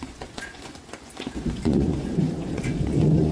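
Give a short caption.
Thunderstorm: rain pattering and dripping.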